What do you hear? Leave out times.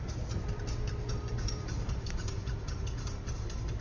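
Low, steady road and engine rumble heard inside a moving car, with rapid, irregular clicking over it.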